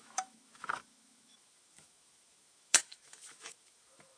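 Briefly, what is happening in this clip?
Cylindrical lithium-ion cells and a plastic battery-pack case being handled, giving many irregular sharp clicks and knocks as the cells are set into the case.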